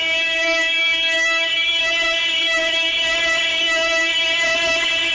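A man's voice holding one long, steady sung note in a chanted Shia majlis recitation, the pitch unwavering with no break for breath.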